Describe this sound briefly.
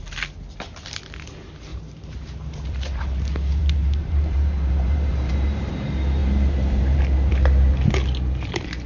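A dog chewing a raw mackerel head.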